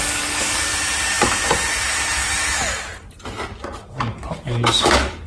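Cordless electric screwdriver running steadily as it backs screws out of an RC car chassis, stopping about three seconds in. After it come a few clicks and knocks of parts being handled.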